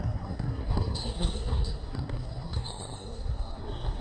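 Basketball being dribbled on a wooden gym floor, with several short, high-pitched squeaks of basketball shoes on the hardwood as players run, over the echoing room noise of the gym.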